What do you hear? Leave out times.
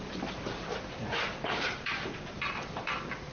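Workshop handling noise.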